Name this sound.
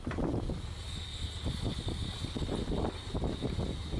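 fishing reel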